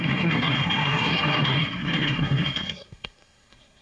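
A heavy sliding wall panel of a secret passage grinding shut as its handle is turned round: a rumbling scrape with a thin high whine over it. It stops abruptly about three seconds in.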